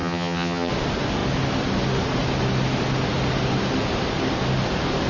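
Waterfall in heavy flow: a steady, loud rush of white water falling over rocks.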